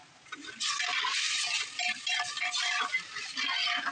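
Metal slotted spoon stirring arhar dal and freshly added water in a pressure cooker pot: sloshing liquid with the spoon scraping and clinking against the pot, starting about a second in.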